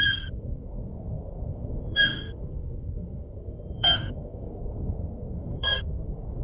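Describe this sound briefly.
Siberian musk deer calling.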